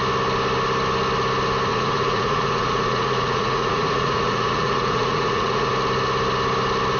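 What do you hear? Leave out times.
Tractor engine running at raised, steady revs.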